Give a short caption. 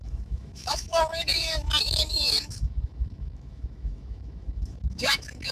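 A woman's voice in scattered bursts over the steady low rumble of a car driving, heard from inside the cabin.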